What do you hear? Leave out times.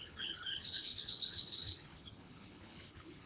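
Tropical forest ambience.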